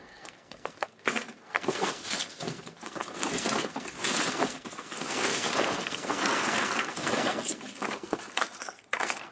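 Plastic packaging and trash bags crinkling and crunching as hands rummage through boxed Christmas goods, with many short crackles and rustles throughout.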